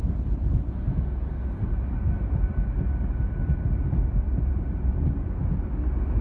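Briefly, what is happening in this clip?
TransPennine Express Class 802 train moving slowly alongside the platform: a steady low rumble of the train.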